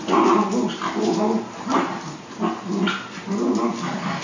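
Dogs play-fighting, growling in short repeated bursts about once or twice a second.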